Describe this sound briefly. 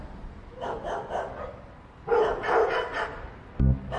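Dog barking.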